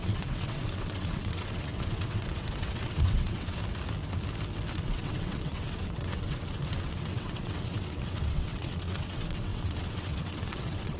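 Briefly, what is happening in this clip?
Heavy rain pelting a moving car's windshield and roof, heard from inside the cabin, over the steady low rumble of the car driving on the wet road.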